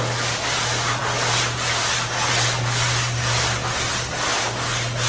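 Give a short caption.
Hand block-sanding of grey primer on a pickup bed side: rapid, rhythmic back-and-forth strokes of sandpaper on a long sanding block.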